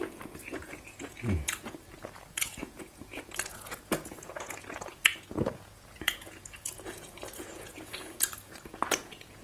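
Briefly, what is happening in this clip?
Close-miked chewing and mouth sounds of a person eating fufu and vegetable soup with goat meat by hand: wet smacking and irregular short clicks, with a few louder smacks scattered through.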